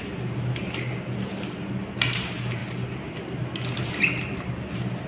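A hand mixing chopped chicken and greens in a steel plate: soft squishing and rustling of the food, with two sharper, louder sounds about one and a half and three and a half seconds in, the second with a brief ring, over a steady low hum.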